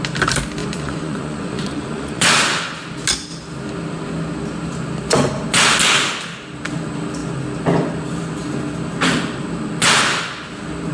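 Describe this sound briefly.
Semi-automatic AR-style rifle fired shot by shot in an indoor range: more than a dozen sharp cracks at irregular intervals, some in quick pairs, each with a short echo off the room. A steady hum runs underneath.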